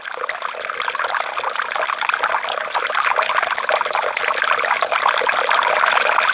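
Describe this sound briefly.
Water trickling and splashing from a garden fountain, a steady watery wash.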